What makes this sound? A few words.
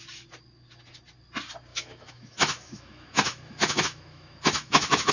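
nail gun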